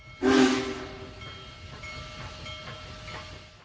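A short train horn blast, two notes sounding together, followed by a few seconds of steady train running noise with faint clicks that fades out just before the end.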